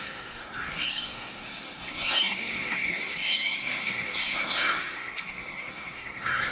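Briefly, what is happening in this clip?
Several birds calling and chirping, faint.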